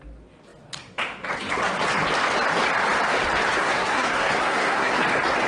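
Audience applause. It starts about half a second in with a few lone claps, builds quickly into a steady round of clapping and keeps going.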